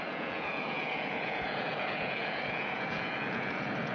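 O-gauge model train running on three-rail track: a steady rumble of wheels and motor that grows a little louder near the end as a model Union Pacific steam locomotive and its tender pass close by.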